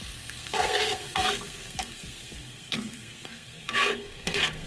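Metal tongs stirring heavy cream sauce in a cast-iron skillet, a swishing stroke about every second, some with a sharp click of the tongs against the pan. Under it runs a steady low sizzle from the hot pan.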